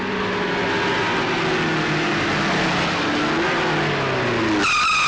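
A car driving off fast, its engine note slowly falling under a loud rush of tyre noise, then a high-pitched tyre squeal about four and a half seconds in.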